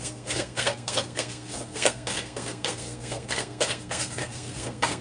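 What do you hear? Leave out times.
Tarot cards being shuffled by hand: a run of quick, irregular card flicks and slaps, over a faint steady low hum.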